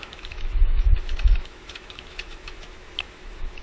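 Computer keyboard keys being tapped in quick, irregular succession while code is edited. A few low thuds come about a half to one and a half seconds in.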